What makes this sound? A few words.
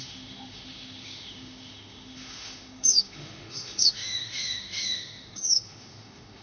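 white-eye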